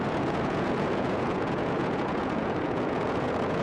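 Space Shuttle Atlantis's solid rocket boosters and three liquid-fuel main engines in climb-out after liftoff: a steady, unbroken rumbling noise, heaviest in the low end.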